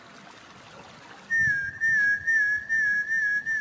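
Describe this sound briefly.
Snakehead-fish lure whistle.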